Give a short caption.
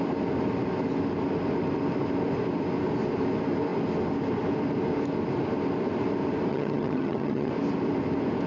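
Steady jet-engine and airflow noise heard from inside an airliner's cabin during the climb, a constant low rush with a steady hum tone running through it.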